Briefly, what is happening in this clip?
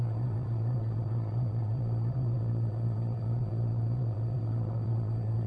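Cessna 182's piston engine and propeller droning steadily in flight, heard inside the cabin: a deep, even hum with no change in power.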